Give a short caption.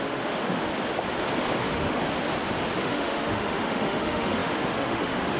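White water rushing and splashing around a kayak as it runs down a shallow, rocky river rapid.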